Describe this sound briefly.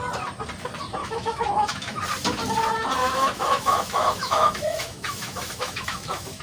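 Chickens clucking while they feed on scattered pellets, in two long stretches, with a few short rustling noises in between.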